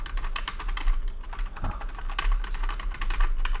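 Typing on a computer keyboard: a rapid, uneven run of key clicks.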